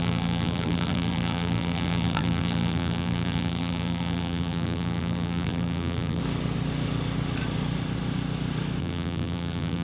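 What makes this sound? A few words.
snow blower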